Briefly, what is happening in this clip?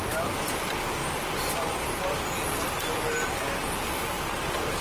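Inside a 2002 MCI D4000 coach on the move: the steady rumble of its Detroit Diesel Series 60 engine and road noise.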